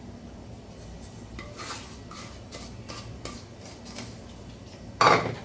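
Light clinks and scrapes of a utensil against a small bowl and a stainless steel mixing bowl as beaten egg is scraped into mashed potato, with one louder clatter about five seconds in.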